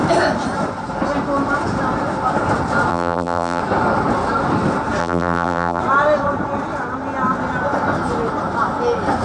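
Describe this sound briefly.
Passenger train running, heard from inside the carriage as a steady rumble, with indistinct voices talking over it.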